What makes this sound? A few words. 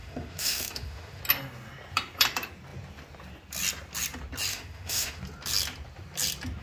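ratchet wrench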